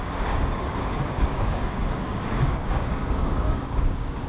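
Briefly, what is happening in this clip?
Wind buffeting the microphone over the rush of waves at the inlet, with boat engines running steadily.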